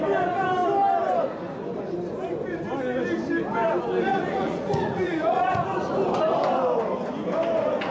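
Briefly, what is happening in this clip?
Several men's voices shouting and calling over one another during a football match, with no single clear speaker.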